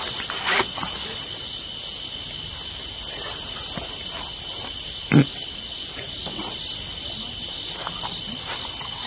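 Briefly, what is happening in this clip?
Steady high-pitched insect chorus, with a few faint knocks scattered through it.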